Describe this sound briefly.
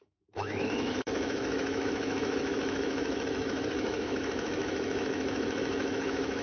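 Electric mixer with twin wire beaters whisking eggs and sugar for a cake batter.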